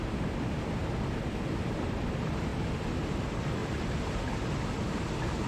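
Small waterfall cascading over rocks into a pool: a deep, steady rush of falling water.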